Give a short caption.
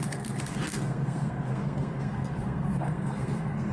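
Paper liner sheet in a chocolate box rustling and scraping as it is slid and lifted off.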